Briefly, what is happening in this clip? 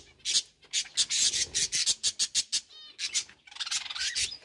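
A flock of budgerigars chirping and chattering in short, high, overlapping calls.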